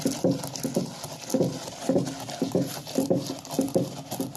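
Hand-turned stone wet grinder (aattu ural): the cylindrical stone pestle rolls round the stone bowl and knocks against it about two to three times a second, slightly unevenly, as it crushes soaked whole green gram and rice that are still mostly unbroken.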